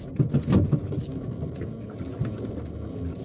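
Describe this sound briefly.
Fishing handline hauled in hand over hand on a small boat.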